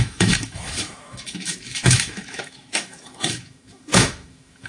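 Plastic water bottles landing with thuds as they are flipped: three strong knocks about two seconds apart, with a few lighter knocks between.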